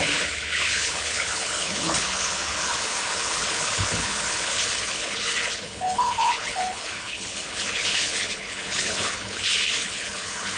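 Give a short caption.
Kitchen tap running into a plastic bowl and stainless steel sink as dye is rinsed out of a wet cardigan.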